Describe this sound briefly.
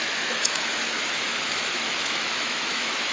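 Steady rain falling, an even hiss with no break.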